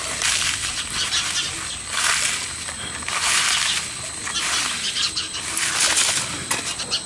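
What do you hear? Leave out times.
Burnt oyster shells crackling and rustling as they are crumbled by hand into powdered lime.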